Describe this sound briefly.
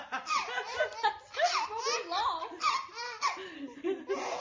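A baby laughing hard in repeated bursts of high-pitched belly laughter, over and over.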